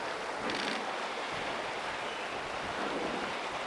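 Steady rushing of a fast, shallow river running over rocks and riffles.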